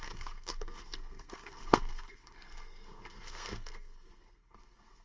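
A Donruss Optic Fast Break basketball card box and its packs being handled and opened by hand: crinkling, rustling and tearing of the packaging, with a sharp snap about two seconds in, settling to quieter handling near the end.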